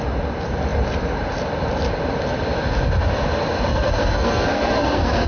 Soundscapes > Urban
A tram passing the recorder in a roundabout. The sound of the tram and sound of steps on a sidewalk can be heard. Recorded on a Samsung Galaxy A54 5G. The recording was made during a windy and rainy afternoon in Tampere.